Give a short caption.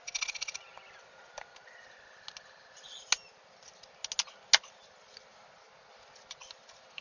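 Scattered knocks and clatter of bamboo poles being handled and fitted together, with two bursts of rapid tapping.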